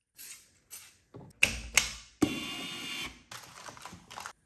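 A quick series of clicks and knocks from hands handling small parts, with one scratchy, noisy stretch of about a second in the middle.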